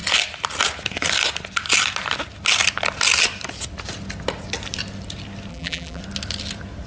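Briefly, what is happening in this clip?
Paper wrapper of a roll of 2-euro coins being slit and torn open by hand.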